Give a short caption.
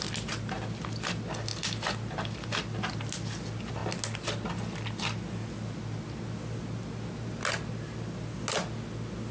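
Hands kneading and pressing soft slime, giving irregular sticky clicks and pops.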